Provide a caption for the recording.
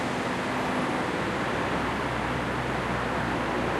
Saws buzzing in busy neighborhood wood shop
The sound of saws cutting wood in a residential neighborhood woodshop. Also, birds chirping, traffic passes, and an occasional prop plane can be heard faintly overhead.
ambience, ambient, birds, circular-saw, construction, cut, cutting, electric-saw, field-recording, hardware, lumber, neighborhood, saw, skil-saw, traffic, wood, woodshop, woodworking